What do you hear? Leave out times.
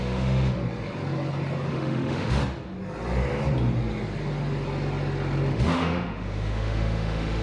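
BMW M2's turbocharged straight-six through a straight-piped exhaust, revved up and down over and over, with about seven sharp cracks between revs.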